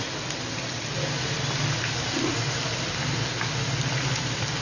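Oats manchurian balls deep-frying in hot oil: a steady sizzle with a few small crackles, over a low steady hum.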